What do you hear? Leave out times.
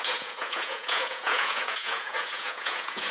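Dog panting hard, a quick run of short, breathy puffs.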